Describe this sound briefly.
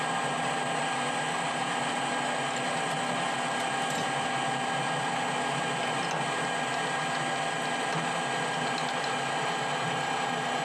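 Metal lathe turning at about 330 rpm while a high-speed steel tool takes a roughing cut, 20 thou a pass at 6 thou feed: a steady mechanical running sound with gear whine, broken by a few light ticks.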